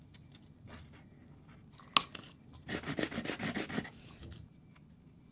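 Hand sanding with sandpaper, rubbing the freshly cut plastic inner sleeve of an Ergon bicycle grip smooth: a few faint scrapes, a sharp click about two seconds in, then a quick run of rasping back-and-forth strokes for a couple of seconds.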